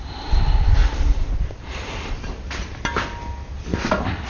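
Handling knocks and metal clicks as an electric motor on a welded steel mount is lowered onto a small tractor's frame for a test fit. A low rumble comes about half a second in, then a series of sharp knocks and clinks, one ringing briefly.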